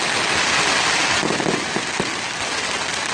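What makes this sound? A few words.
fireworks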